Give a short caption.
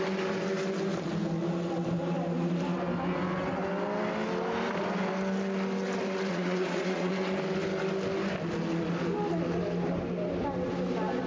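Formula Regional single-seater race car engines running hard on the circuit.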